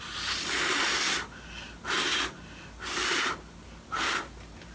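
A person blowing hard through pursed lips onto wet acrylic paint: four gusts of breath, the first long, then three shorter ones about a second apart.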